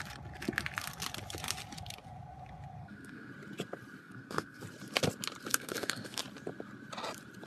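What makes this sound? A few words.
plastic packaging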